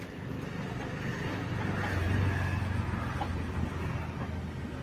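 Low engine rumble of a passing motor vehicle, swelling about one and a half to two and a half seconds in and then easing off.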